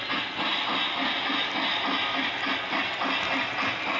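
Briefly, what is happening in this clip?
Lionel Berkshire O gauge model steam locomotive's RailSounds system playing steady steam chuffing, a fast even beat of puffs over a constant hiss, as the engine runs.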